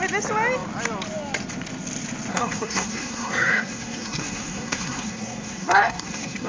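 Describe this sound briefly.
High-pitched voices chattering and calling out in short bursts, with a faint steady low hum underneath.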